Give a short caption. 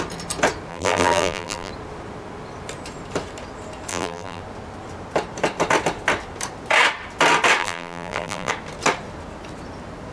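Irregular sharp knocks and clatters, a few with a brief ring, from a metal mill rail and its wooden supports being handled and fixed in place.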